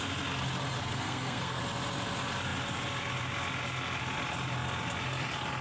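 Golf cart driving along a paved street: a steady low running hum with road noise.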